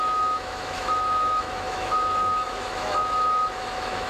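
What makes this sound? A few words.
backup alarm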